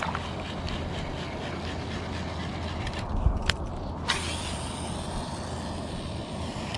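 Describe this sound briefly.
Fishing reel on a casting rod.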